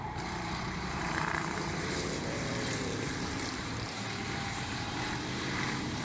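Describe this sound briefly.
Street stock race cars running laps of an oval, their engines droning steadily from across the track.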